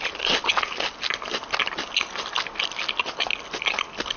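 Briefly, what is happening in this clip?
Crunching and chewing on a bite of deep-fried pork coated in sweet potato starch batter with turmeric. The crisp coating gives many sharp, irregular crunches in quick succession.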